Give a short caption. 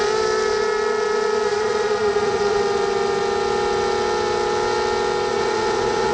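ZMR250 mini quadcopter's Sunnysky 2204 brushless motors and propellers whining in flight, heard from the camera on board. Several close tones drift apart and back together as the throttle shifts, over a rushing hiss of air.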